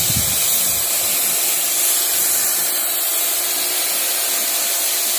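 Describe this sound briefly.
Bosch EasyAquatak 120 electric pressure washer running with a steady motor hum while its lance sprays a hissing jet of water onto a car.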